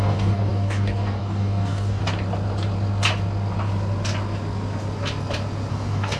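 A steady low machine hum with scattered light clicks and taps.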